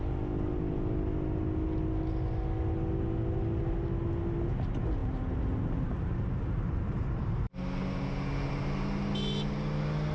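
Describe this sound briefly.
Acura TL SH-AWD's 3.7-litre V6, breathing through a J-pipe and Borla mufflers, pulling hard through the gears of its six-speed manual, heard from inside the cabin.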